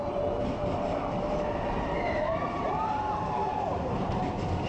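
Expedition Everest roller coaster train running along its track in the dark, a steady rumble with a held high tone that gives way about halfway through to rising and falling wails.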